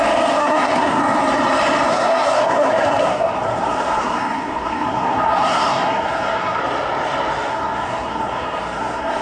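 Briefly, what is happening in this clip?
Turbine engine and rotors of a giant-scale model AH-64 Apache helicopter in flight.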